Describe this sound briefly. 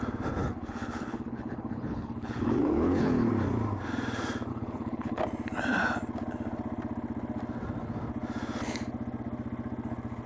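Yamaha TW200's single-cylinder four-stroke engine running at low revs as the bike creeps through snow, its revs rising and falling briefly a few times. A few short scrapes and knocks come in between.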